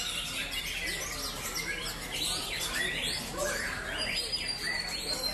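Several white-rumped shamas (murai batu) singing at once in competition: dense, overlapping runs of rapid high whistles and sweeping notes.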